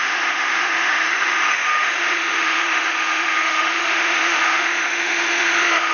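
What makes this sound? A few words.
router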